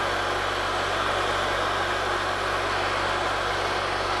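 Cyclone dust collector running: a steady, loud rush of air with a low motor hum.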